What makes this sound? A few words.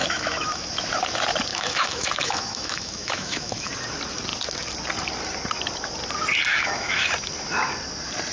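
fish gutting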